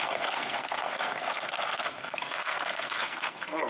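Parchment paper crinkling and a slab of milk chocolate cereal bark cracking along its scored lines as the sheet is lifted. It makes a steady run of sharp crackles and snaps.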